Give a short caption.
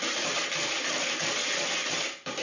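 Metal hand whisk beating pancake batter in a plastic bowl: a fast, steady clatter and scrape.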